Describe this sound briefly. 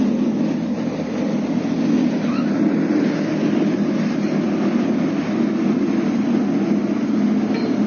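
Pilot boat's engines running with water rushing along the hulls as the boat pulls away from the ship's side, a steady low rumble.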